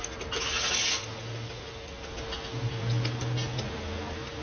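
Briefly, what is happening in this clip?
Small hammer tapping rapidly and lightly on the metal housing of a rewound car air-conditioning compressor clutch coil.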